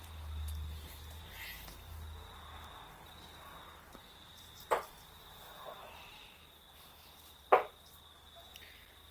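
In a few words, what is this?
dartboard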